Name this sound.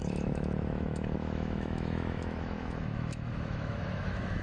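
vehicle engine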